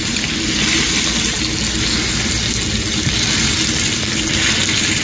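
Seasoned steak sizzling steadily in hot oil in a nonstick frying pan.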